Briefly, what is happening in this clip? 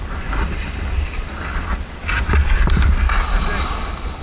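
Skis scraping and hissing over crusty snow as a skier carves past close by.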